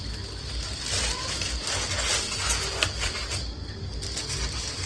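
Plastic packing bags crinkling and rustling as parts are handled in a foam-packed box, over a steady low hum.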